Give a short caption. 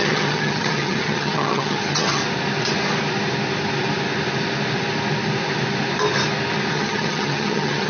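Metal spoon knocking and scraping against a steel kadai as fried prawns are added to simmering curry and stirred, in scattered clusters of clinks and scrapes over a steady background hum.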